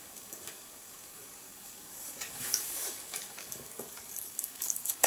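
Close-miked wet mouth noises of a sushi roll being bitten and chewed, with small clicks, starting about one and a half seconds in after a quiet stretch, and a sharp click near the end.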